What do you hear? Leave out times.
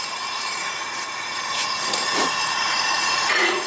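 Homemade propane burner running under a stockpot with a steady gas hiss, fed from a small propane cylinder.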